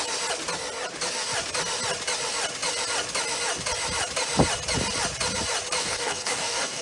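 2016 Peugeot Partner's turbo-diesel engine cranking on the starter motor in a fast, even rhythm without catching. Near the end the cranking stops suddenly as the starter cuts out on the key by itself.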